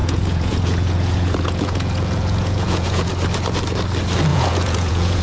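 A steel shovel scoops powdered cement out of a paper bag and dumps it into a wheelbarrow of sand, making repeated scrapes, taps and dry pouring. A steady low hum runs underneath.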